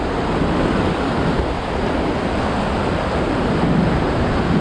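Surf breaking and washing over a rocky shoreline: a steady rush of churning white water that swells and eases.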